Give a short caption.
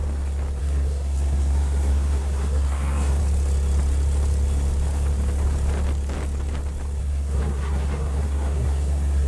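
Mokai motorized kayak's small gasoline engine and jet drive running at a steady throttle under way, a constant low drone that holds the same pitch throughout.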